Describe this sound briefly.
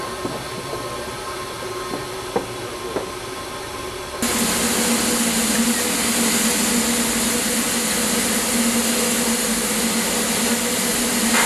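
Narrow-gauge double Fairlie steam locomotive hissing loudly and steadily, blowing off steam at its safety valves and cylinder drain cocks.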